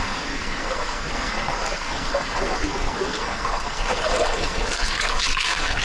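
Small trout stream's water running and trickling steadily, with a few brief louder rustles about four and a half seconds in.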